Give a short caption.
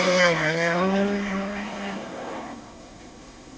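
Rally car engine running hard at high revs as the car approaches and passes close by.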